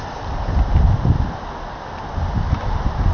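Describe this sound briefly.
Wind buffeting the microphone in uneven low gusts, with rustling of dry brush as a hooked fish is brought in.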